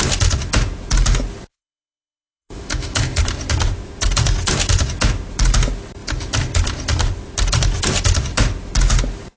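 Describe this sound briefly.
Computer keyboard keys clacking in fast, irregular runs of typing.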